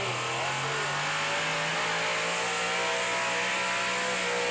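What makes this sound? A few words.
truck engine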